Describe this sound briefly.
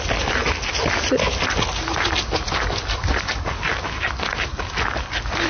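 Footsteps on a paved path, with irregular light steps throughout.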